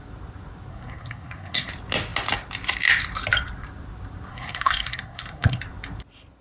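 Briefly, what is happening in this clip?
A metal spoon scraping and clinking in a glass bowl as grated zucchini and diced tomato are stirred together, with scattered clicks. After a short break, a wire whisk beats eggs fast against the side of a bowl.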